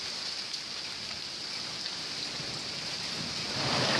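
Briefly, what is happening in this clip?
Heavy downpour from a cloudburst, a steady hiss of rain.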